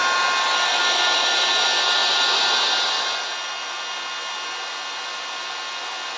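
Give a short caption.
Ryobi ONE+ cordless high-volume inflator running steadily as it pumps up a queen-size air mattress.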